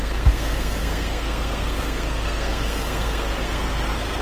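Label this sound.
background noise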